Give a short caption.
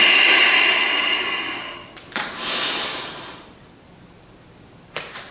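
A man's heavy breathing while moving through a yoga flow. There are two loud breaths.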